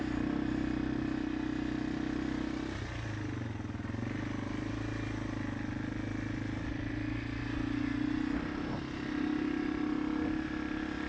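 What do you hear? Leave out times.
A few clicks and a knock.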